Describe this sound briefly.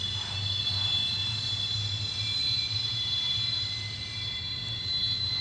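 Double-stack intermodal well cars rolling through a sharp curve, with their wheels squealing against the rail in several high, steady tones that shift and overlap, over a continuous low rumble of the wheels on the track.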